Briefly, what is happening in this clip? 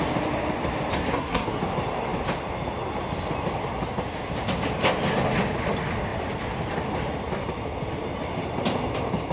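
Freight train wagons rolling past at a level crossing: a steady rumble and rail hiss, with irregular wheel clicks over the rail joints.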